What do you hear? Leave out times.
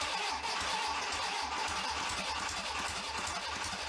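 Air-cooled VW flat-four engine firing on a squirt of fuel into the carburetor and running roughly and unevenly.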